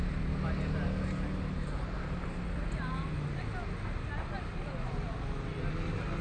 Hualien Cultural Creative Industries Park - Walking through the park
Various shops voices, Tourists, Winery transformed into exhibition and shops